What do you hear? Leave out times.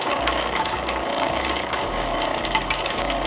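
Small food processor motor running steadily while its blade minces a single garlic clove, with fine ticking through the whir.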